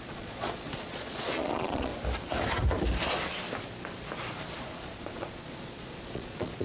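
Rustling and rubbing handling sounds with a few light knocks as white cloth and a stiff white board are moved on a plywood model box. The board is slid onto the top as a ceiling. The sounds are busiest a second or so in and again near the end.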